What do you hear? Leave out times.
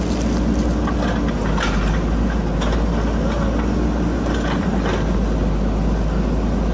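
JCB backhoe loader's diesel engine running steadily.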